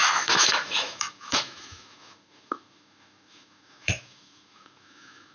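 A sheet of paper rustling and sliding on a desk for about two seconds, with a few sharp clicks. This is followed by a faint tick, then a single sharp tap about four seconds in.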